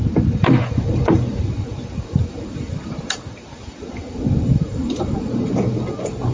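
A few sharp clicks, two about half a second apart and a fainter one a couple of seconds later, over a low rumble.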